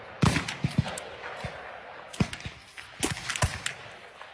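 Black-powder muzzleloading muskets firing along a skirmish line: a string of shots at uneven intervals, some close together, the loudest about half a second in.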